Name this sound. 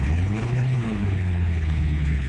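car engine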